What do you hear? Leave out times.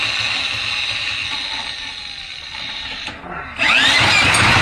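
Small Generac 3200-watt generator's single-cylinder engine spun over with an electric drill in place of its pull starter. The first burst.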